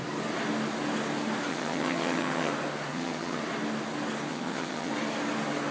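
Steady mechanical running noise with a constant low hum of the Maokong Gondola station's cable-drive machinery.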